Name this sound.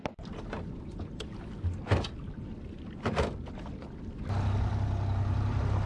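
outboard motor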